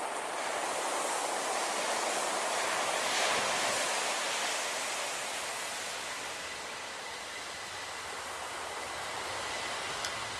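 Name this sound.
jet engine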